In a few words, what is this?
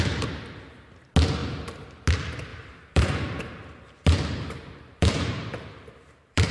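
basketball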